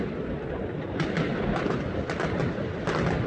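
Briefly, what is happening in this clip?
Many fireworks going off at once: a dense, irregular run of sharp bangs and crackles from bursting aerial shells and firecrackers over a constant low rumble of more distant explosions.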